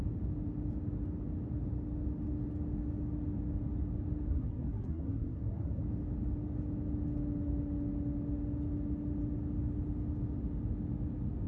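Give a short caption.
Cabin noise of an Airbus A319-132 on its landing approach, heard from a seat over the wing: a steady rush of airflow and the sound of its IAE V2500 engines.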